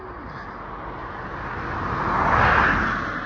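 A motor vehicle passing on the road close by, its tyre and engine noise swelling to its loudest about three quarters of the way through and then fading as it goes by.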